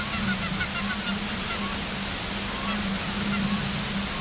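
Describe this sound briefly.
A flock of birds calling.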